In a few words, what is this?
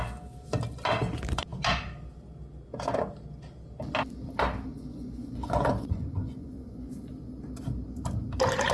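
knife chopping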